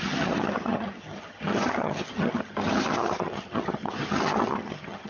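Soap-soaked yellow grout sponges squeezed in gloved hands, the foam squelching with a crunchy crackle, about five squeezes with short pauses between.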